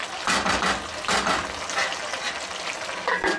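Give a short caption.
Diced chicken breast and vegetables sizzling in an enamel pot while a wooden spoon stirs them.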